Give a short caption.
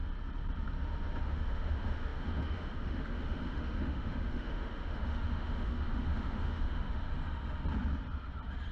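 Sodi SR4 go-kart engines, four-stroke single-cylinders, running on track.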